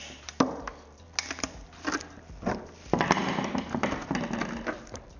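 Oven-warmed headlight seal and plastic lens crackling, clicking and popping as the lens of a 2005–2011 Toyota Tacoma headlight is pulled off its housing by hand. Sharp cracks come in a scattered run, with a longer crackling tear about two and a half seconds in.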